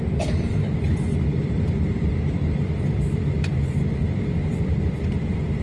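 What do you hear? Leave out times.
Steady cabin rumble inside a Boeing 737-900 as it taxis, its CFM56 engines at idle with a steady low drone and a thin high whine.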